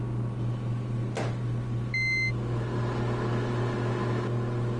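Microwave oven running with a steady low hum. A sharp click comes about a second in, followed about a second later by a single short beep.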